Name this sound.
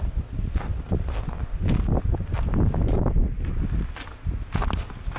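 footsteps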